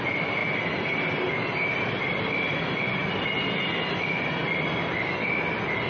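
A high, squeaky chirp repeating about twice a second over a steady hiss.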